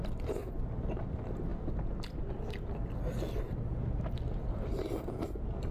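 Close-miked eating sounds: a person biting and chewing braised pork tail, with scattered sharp smacks and clicks over a steady low rumble.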